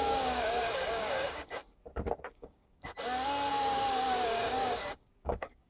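Cordless drill with a 10 mm bit boring dowel holes through a plywood disc into wood. The motor whines steadily, then its pitch drops as it slows and stops. There are two runs: the first ends under one and a half seconds in and the second starts about two and a half seconds in, with a few light knocks between and after.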